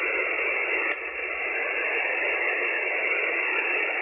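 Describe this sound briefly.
Steady static hiss from an Icom IC-705 transceiver receiving 7.148 MHz lower sideband on the 40 m band with no station talking on the frequency. The hiss sounds thin and boxy, with no deep bass and no treble, as heard through the narrow SSB filter.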